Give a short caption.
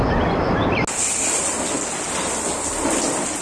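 Water spraying from a garden hose onto leafy plants.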